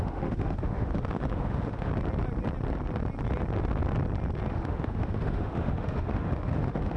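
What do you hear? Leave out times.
Royal Enfield single-cylinder motorcycle riding along at a steady pace, engine and exhaust running evenly under heavy wind noise on the microphone.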